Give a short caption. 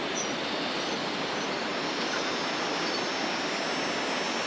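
Steady rush of flowing water.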